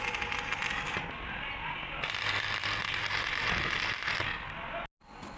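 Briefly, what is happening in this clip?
Stick (arc) welding.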